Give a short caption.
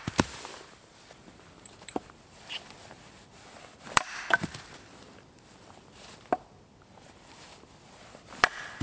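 Hatchet blows on wood against a wooden chopping block, splitting logs for firewood: a dozen or so sharp chops at irregular intervals, some coming in quick pairs.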